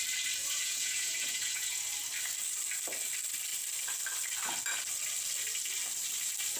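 Hot cooking oil sizzling in an aluminium kadai on the stove, a steady hiss, with a single sharp knock about four and a half seconds in.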